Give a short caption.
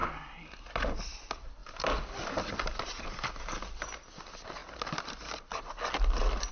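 A cardboard toy box with a clear plastic front being handled and opened: irregular crinkling, crackling and tearing of the packaging, with a few louder knocks.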